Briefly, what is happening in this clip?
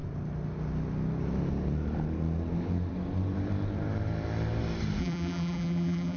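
Small motorcycles, among them a 1987 Honda Rebel 250, lapping in tight circles.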